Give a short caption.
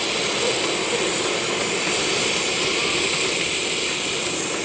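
Miniature steam train passing: the locomotive and its coaches rolling by on the track with a steady rumble of wheels on rail and some steam hiss.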